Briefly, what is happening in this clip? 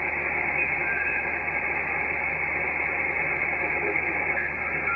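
Icom IC-7300 receiving 10-metre upper sideband while being tuned across the band: steady band-limited receiver hiss, with faint snatches of mistuned sideband voices sliding in pitch as the dial passes stations.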